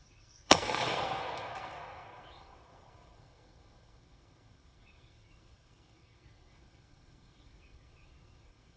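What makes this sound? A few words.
rifle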